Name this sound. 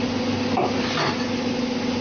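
cordless drill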